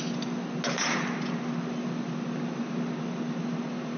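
A cleco fastener being taken out of sheet metal with cleco pliers: a few small clicks, then one sharp metallic clink about a second in. A steady low hum runs underneath.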